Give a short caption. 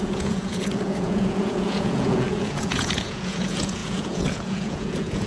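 A swarm of wild honeybees buzzing around their comb as it is cut from the branch: a steady, even hum, with several short rustles and crackles over it.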